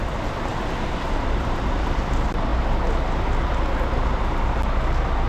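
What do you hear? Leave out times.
Wind buffeting a moving handheld camera's microphone outdoors in the rain: a steady low rumbling noise.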